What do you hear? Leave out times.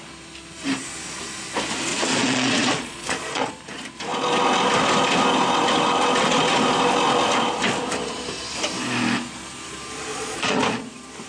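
Automatic fly ash brick making machine running: a steady hydraulic hum.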